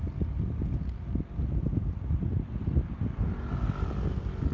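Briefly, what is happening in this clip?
Wind buffeting the microphone of a camera on a moving bicycle, a steady rough rumble.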